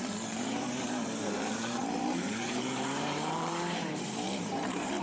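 Engines of off-road 4x4 competition vehicles revving on the course, pitch rising and falling repeatedly, with more than one engine overlapping. One engine climbs steadily in pitch for about two seconds, then drops about three and a half seconds in.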